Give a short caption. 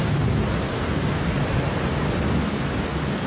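Steady rain falling, with low rolling rumbles of thunder that swell and fade several times.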